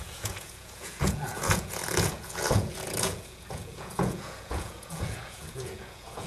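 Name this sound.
footsteps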